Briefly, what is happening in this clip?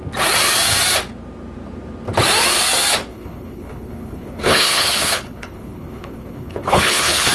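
Power drill backing out the seven screws from a PlayStation 3's top casing.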